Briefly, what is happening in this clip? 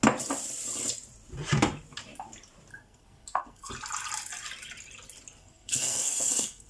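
Kitchen tap water running into a stainless-steel sink in several short bursts, with splashing and swishing of water in a pot as rice is washed by hand between them.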